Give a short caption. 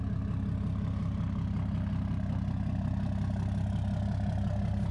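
6.7-litre Cummins inline-six turbo-diesel in a fourth-generation Ram pickup running at low speed as the truck backs in, a steady deep diesel note.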